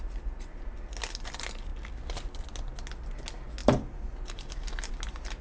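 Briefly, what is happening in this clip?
Crinkling and crackling of a shiny plastic blind-bag wrapper as it is cut with scissors and squeezed open by hand.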